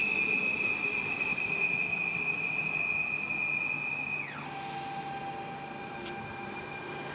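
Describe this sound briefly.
PKP Intercity electric multiple unit running in along the platform.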